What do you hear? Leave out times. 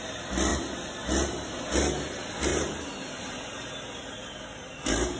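Large diesel generator set running roughly just after starting.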